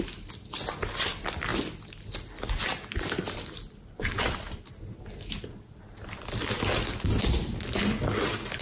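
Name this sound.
slime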